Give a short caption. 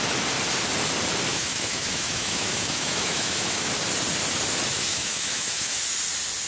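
Compressed air jetting from a hand-held blow nozzle onto white blotter paper for a blotter test of the compressor's air for oil and water: a loud, steady hiss.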